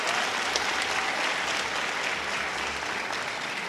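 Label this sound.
applause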